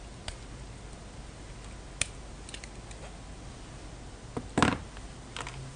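Small clicks and taps of wire and hand tools being handled during amplifier wiring, with one louder short clatter about four and a half seconds in and a smaller one just after.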